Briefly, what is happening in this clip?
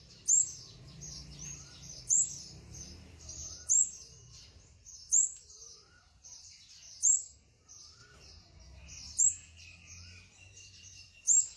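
Yellow-bellied fledgling songbird calling from its perch.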